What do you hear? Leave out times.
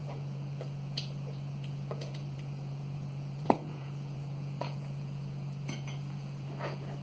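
Scattered light clicks and taps as an ORP meter probe and the glasses and equipment on the table are handled.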